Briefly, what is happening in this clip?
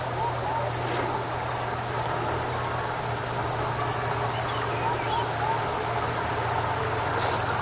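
Steady chorus of crickets, a high, rapidly pulsing trill.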